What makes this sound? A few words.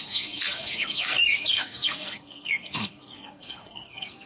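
bird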